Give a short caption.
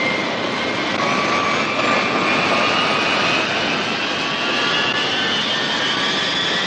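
Jet engines of the presidential Boeing VC-137C "The Spirit of '76" running: a steady rush with a high whine that rises slowly in pitch.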